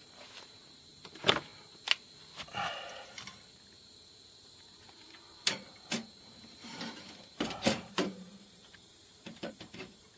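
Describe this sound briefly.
A dozen or so scattered sharp clicks and knocks as a cordless drill and small screws are handled against the side panel of a window air conditioner.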